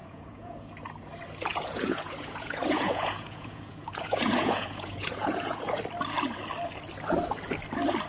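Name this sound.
kayak paddle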